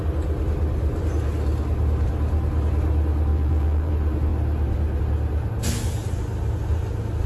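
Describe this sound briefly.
Cabin sound of a 2013 New Flyer Xcelsior XD40 city bus running on its Cummins ISL9 inline-six diesel and Allison B400R automatic.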